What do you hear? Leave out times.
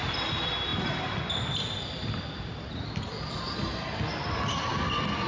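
Basketball dribbled and bouncing on a gym court.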